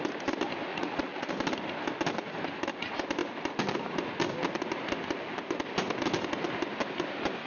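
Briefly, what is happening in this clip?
Aerial fireworks in a dense barrage.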